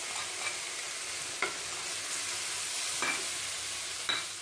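Chopped onions, ginger-garlic paste and turmeric sizzling in hot oil in a frying pan, a steady hiss, while a metal spoon stirs them, clicking sharply against the pan three times.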